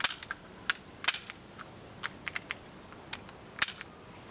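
About a dozen sharp, uneven clicks from a CO2 gas-blowback airsoft Desert Eagle pistol being worked by hand. Its BBs are used up and its CO2 is empty.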